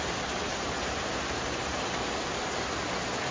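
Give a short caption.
Heavy rain falling steadily, with runoff pouring off the edge of a patio awning onto wet paving.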